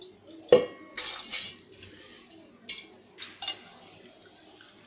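Soaked rice tipped into a stainless-steel mixer-grinder jar. There is a sharp knock just under a second in, then a short rush of the wet grains sliding in, and two more clinks of the vessel against the jar.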